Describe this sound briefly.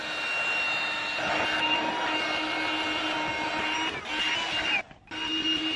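Small handheld electric air pump inflating an air mattress.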